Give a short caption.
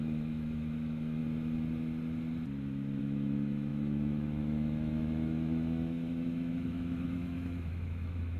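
Triumph Trident 660's inline three-cylinder engine through an aftermarket Orion exhaust, running under way.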